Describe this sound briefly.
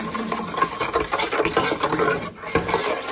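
Metal spoon stirring and scraping a thin sauce mixture around a stainless steel mixing bowl: a fast, continuous run of scrapes and small clinks.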